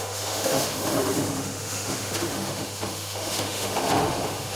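Workshop handling noise: irregular rustling and clattering with a few sharper knocks, loudest about four seconds in, over a steady low hum.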